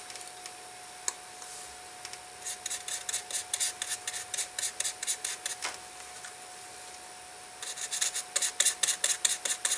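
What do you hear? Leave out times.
Rust being scrubbed off a small rusty watch wheel with a hand tool.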